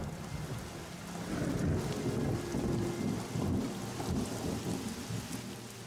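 Thunderstorm: steady rain hissing with rolling thunder, the loudest rumble about two seconds in and further rumbles around four seconds.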